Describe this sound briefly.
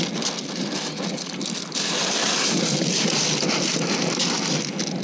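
Pebbles of a shingle beach clattering and crunching under a freshly landed mackerel as it flaps on the stones and is unhooked, a dense run of small stony clicks throughout.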